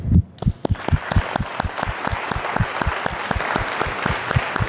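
Hand clapping, loud and distinct at about four to five claps a second, with a fainter wash of applause rising behind it from about a second in.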